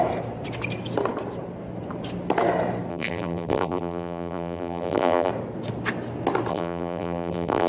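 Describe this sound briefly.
Tennis rally on a hard court.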